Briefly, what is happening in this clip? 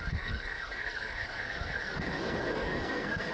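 Penn spinning reel being cranked to retrieve a hooked fish, its gears giving a steady, slightly wavering high whine, with wind on the microphone and surf washing ashore.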